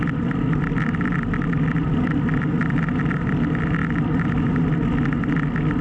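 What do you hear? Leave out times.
Steady, loud wind rushing over a Garmin VIRB action camera's microphone on a moving bicycle.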